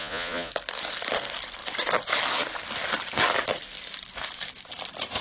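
Bubble-wrap packet crinkling and crackling as it is turned in the hands and its packing tape is pulled off, in irregular bursts that are loudest a little after one and a half seconds in.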